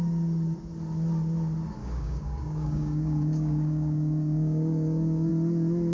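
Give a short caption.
Haima Haifuxing sedan's engine heard from inside the cabin while it laps a race track under load. The engine note climbs slowly and drops sharply several times as the driver changes gear or lifts for corners, with tyre and road noise underneath.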